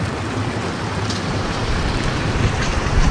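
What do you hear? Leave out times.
Steady rush of falling water, like heavy rain.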